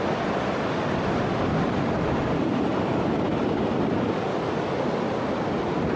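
Ocean waves breaking on the shore, heard as a steady rush of noise, with wind on the microphone.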